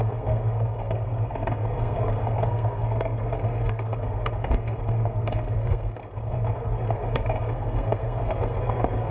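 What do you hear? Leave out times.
Bicycle tyres rolling on a concrete sidewalk, picked up through a handlebar-mounted GoPro Hero 4: a steady low rumble and rattle with scattered sharp ticks as the wheels cross the slab joints.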